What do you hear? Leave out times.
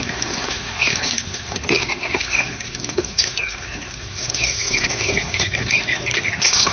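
African elephants chewing and breaking thorn-bush branches: irregular crunching, twig cracks and rustling of the thorny branches as they are pulled to the mouth.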